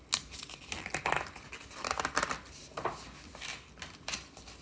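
A picture book being handled and its pages turned: a string of short papery rustles and crinkles.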